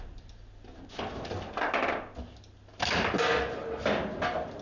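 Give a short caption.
Table football (foosball) table in play: the ball and the rods knocking against the plastic players and the table's sides, a string of sharp knocks and thuds at uneven intervals.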